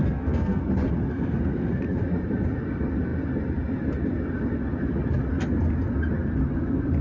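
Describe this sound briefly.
San Francisco cable car running along its rails on California Street: a steady rolling rumble and rattle.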